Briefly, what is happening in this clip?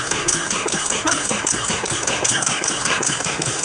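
Restored American Model Quarter Horse single-cylinder stationary steam engine running on compressed air instead of steam.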